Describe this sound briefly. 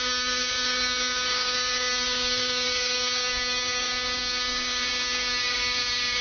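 Radio-controlled model helicopter flying, its motor and rotor giving a steady whine that holds one pitch.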